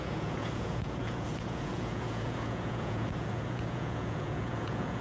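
Steady interior noise of an electric commuter train: a constant low hum with a few sharp clicks.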